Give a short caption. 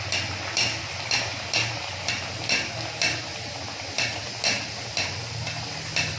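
A ragi vada deep-frying in a kadhai of oil, sizzling steadily.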